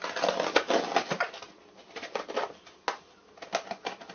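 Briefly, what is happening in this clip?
Scissors cutting through packing tape on a cardboard parcel: an irregular run of scraping, crackling bursts with a few sharp clicks.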